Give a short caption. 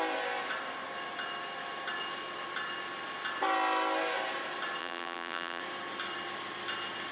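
Norfolk Southern GE diesel locomotive's air horn sounding the grade-crossing signal: long, long, short.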